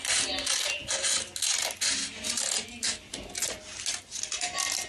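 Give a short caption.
Scissors cutting through A4 paper, a long run of short, repeated snips as the sheet is cut into strips.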